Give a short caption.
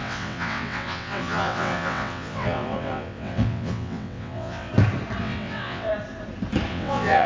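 Futsal ball being kicked and bouncing on a hard indoor court, scattered sharp thuds ringing in a large hall, with players and spectators shouting in bursts.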